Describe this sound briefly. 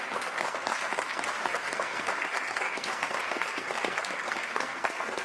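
Audience applauding, a dense, steady clapping that holds at an even level throughout.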